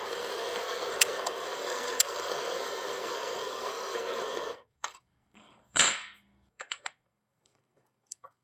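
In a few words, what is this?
bandsaw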